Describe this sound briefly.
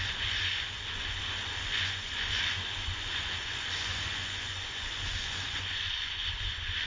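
Skis scraping over groomed snow, with wind buffeting the microphone.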